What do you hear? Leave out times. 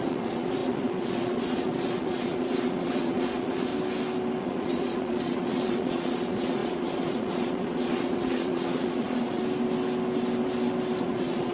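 Airbrush spraying paint, a hiss that comes and goes many times as the trigger is worked, over a steady electric hum.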